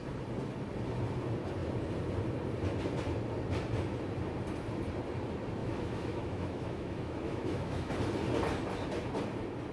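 Navjeevan Express passenger train crossing a steel truss bridge: steady rumble of the wheels on the rails, with a few sharp clacks as the wheels pass over rail joints.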